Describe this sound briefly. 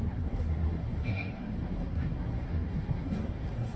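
Steady low rumble of a moving bus heard from inside.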